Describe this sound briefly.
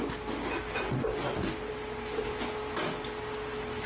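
Cardboard shipping box being opened by hand: irregular knocks and taps of the box on the table, a utility knife scraping through the packing tape, and scratchy rustles as the cardboard flaps are pulled open, over a faint steady hum.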